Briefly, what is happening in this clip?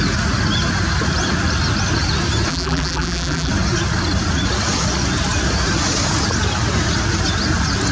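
Outdoor riverside background.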